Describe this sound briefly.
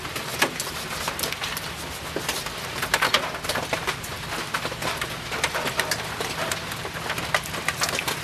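Birds calling.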